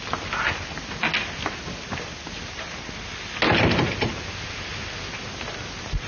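A few light knocks and clicks, then a door shutting with a thud about three and a half seconds in, the loudest sound, over the steady hiss of an old film soundtrack.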